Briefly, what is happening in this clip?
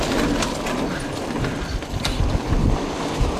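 Bicycle riding fast over a rough dirt trail: steady rolling rumble from the tyres with frequent irregular knocks and rattles from the bike.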